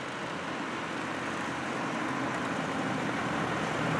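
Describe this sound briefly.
Farm tractors' diesel engines running as the tractors drive past one after another, the sound swelling and fading with each pass.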